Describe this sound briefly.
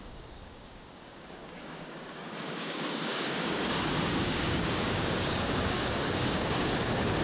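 Sea surf breaking and washing in at the jetty in slow swells.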